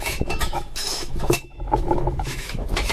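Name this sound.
metal parts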